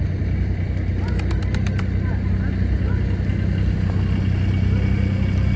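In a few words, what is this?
engine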